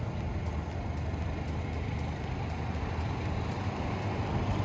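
A car engine idling, a steady low rumble.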